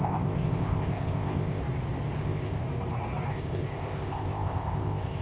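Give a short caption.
MTR East Rail line R-Train electric multiple unit running along the line, a steady heavy rumble with a few light clicks.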